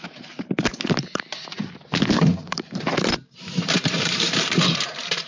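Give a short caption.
Handling noise: knocks, clicks and rustling as things are moved about and the phone is jostled, with several sharp knocks throughout.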